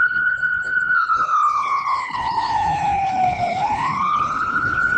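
Ambulance siren on a slow wail: it holds high for about a second, slides down over nearly three seconds, then climbs back up near the end.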